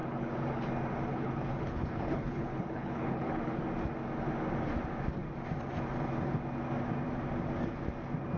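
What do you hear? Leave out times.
Diesel engine of a Mitsubishi Fuso PDG-AA273KAN city bus running steadily as the bus drives along, with road noise.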